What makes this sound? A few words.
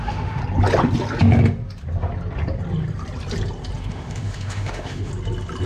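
sink water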